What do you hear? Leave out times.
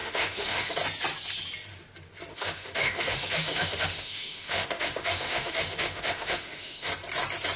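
Raw bottle gourd being grated on the coarse holes of a stainless steel box grater.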